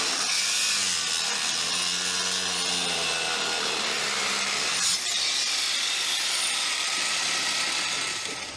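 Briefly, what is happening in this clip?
Handheld power tool cutting steadily into the wooden framing at the base of a rotten, waterlogged freezer enclosure.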